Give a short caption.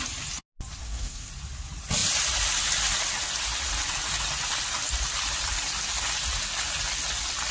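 Chopped garlic sizzling in hot oil in a wok, a steady hiss with scattered sharp clicks.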